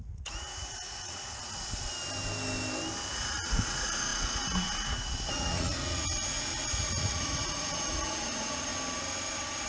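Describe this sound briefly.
Cordless drill mounted in a StrongArm magnetic drill base, drilling into the steel side of a gun safe under steady load.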